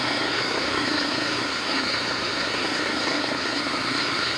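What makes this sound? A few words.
ATV engine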